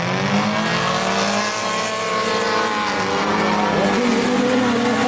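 A pack of race car engines at full throttle as the cars launch off the start line together and accelerate hard, several engine notes overlapping and sliding up and down in pitch.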